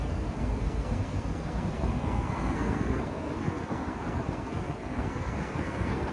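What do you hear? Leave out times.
City street noise.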